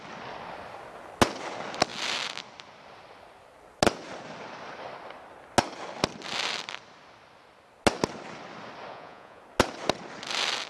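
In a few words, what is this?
firework cake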